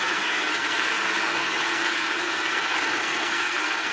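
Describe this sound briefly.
Homemade wooden band saw mill running steadily as its blade cuts through a large hard maple log.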